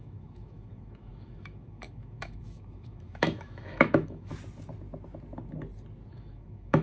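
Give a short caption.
Items being handled and set down on a hard surface: a scattering of sharp, short clicks and knocks, a few at a time, in a small room.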